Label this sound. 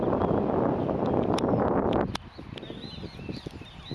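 wind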